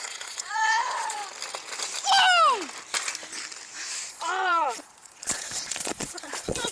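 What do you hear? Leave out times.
Boys' wordless shouts and cries, several high yells that fall in pitch.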